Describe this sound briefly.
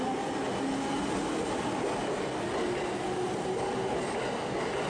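JR commuter electric train running past close alongside the platform, with a steady rumble and wheels clacking over the rail joints.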